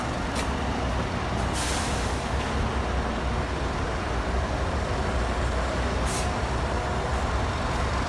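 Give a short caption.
Steady low rumble of large vehicles idling.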